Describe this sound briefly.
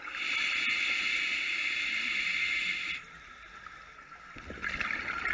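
Scuba diver breathing through a regulator underwater.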